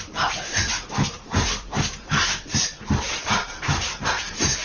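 A man panting hard in a quick, even rhythm, about two to three breaths a second, while doing mountain climbers, with a soft thud of his feet on the rubber floor mat at each stride.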